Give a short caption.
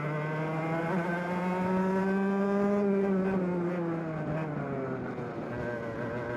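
A racing kart's two-stroke engine at racing revs.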